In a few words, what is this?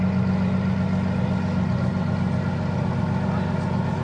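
car engine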